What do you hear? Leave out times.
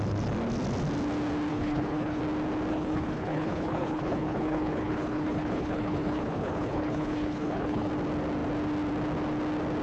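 RC model airplane's motor and propeller heard from a phone riding on the aircraft, with heavy wind rush over the microphone.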